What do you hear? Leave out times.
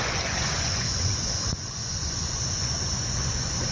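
A steady, high-pitched insect chorus that drones without a break. Bursts of rustling and a few sharp knocks from gear being handled come over it.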